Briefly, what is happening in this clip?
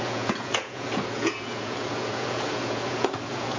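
Round aluminum pizza pans clanking against one another and the stainless steel worktable as they are pulled from stacks and set down, about a dozen or more sharp knocks at irregular intervals. A steady low hum runs underneath.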